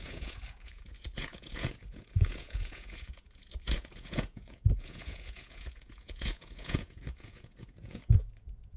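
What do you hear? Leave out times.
Foil trading-card pack wrappers being torn open and crinkled by hand, an irregular crackling throughout, with occasional soft thumps of handling.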